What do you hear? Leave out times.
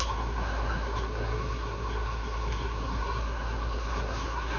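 Steady low mechanical hum with faint steady tones over it and a few faint clicks.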